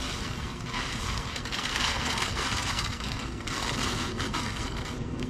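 Masking paper and tape being peeled off a truck topper and crumpled into a wad: a crinkling, tearing paper rustle that comes in surges, over a low steady rumble.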